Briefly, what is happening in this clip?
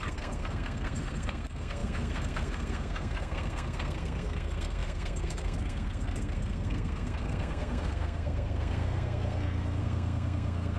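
UTB 445 DT 4x4 tractor's diesel engine running steadily, heard from inside its cab.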